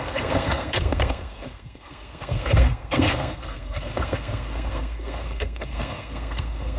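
Handling noise from a phone being moved about in a car phone holder: rustling and scattered clicks, with one sharp knock about two seconds in.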